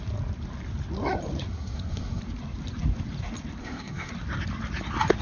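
Dogs playing: a short whine that rises and falls about a second in, and a few sharp yips near the end, over a low steady rumble.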